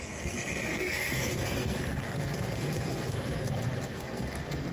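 A 00 gauge model goods train running past on the track: a steady rumble of small wheels on rail with a run of light clicks over the rail joints and pointwork. It gets louder after about a second as the train comes close.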